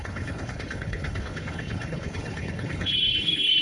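A vehicle engine runs with a rapid, even rattle amid street noise. About three seconds in, a vehicle horn honks loudly for about a second.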